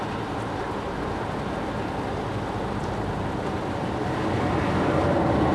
Soundscapes > Urban
A evening recording from a semi-open window perspective.
ambience, cars, field-recording, gentle-wind, rain, resedential